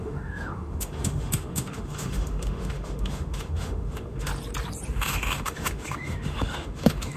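A young kitten suckling milk from a syringe-style feeding bottle: a run of small, irregular wet clicks and smacks from its sucking.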